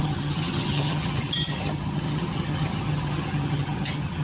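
Gas stove burners running with a steady low rumble, with a few light metal clinks of a steel spatula against a steel pan, about one and a half seconds in and again near the end.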